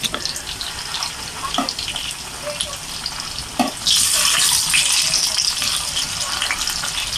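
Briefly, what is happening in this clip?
Meat patties (pârjoale) sizzling and crackling in hot oil in a frying pan, with a fork clicking against the pan as they are turned.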